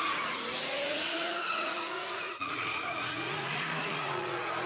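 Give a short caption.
Cars doing donuts and drifts: engines revving up and down over and over, with tyres squealing and skidding on the asphalt.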